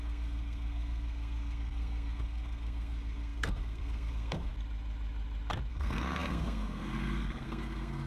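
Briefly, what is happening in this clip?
Jeep Wrangler engine idling, loud and steady.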